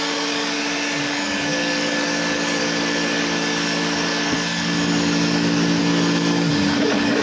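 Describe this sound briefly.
Bosch Colt trim router on an OX CNC machine spinning a 1/32-inch single-flute bit and cutting foam board, with a vacuum running alongside. The machine's motor whine repeatedly glides up and down in pitch as the gantry speeds up and slows down.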